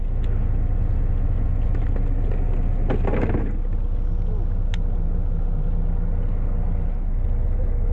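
Fishing boat's engine running steadily, a low drone. A brief louder scuffing noise about three seconds in and a sharp click about four and a half seconds in.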